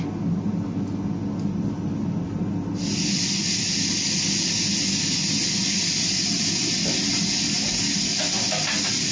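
Chopped vegetarian chorizo-style sausage pieces frying in an oiled frying pan on an induction hob. A few light knocks come as the pieces are scraped into the pan, then a steady sizzle starts suddenly about two and a half seconds in over a low hum, with a single click near the end.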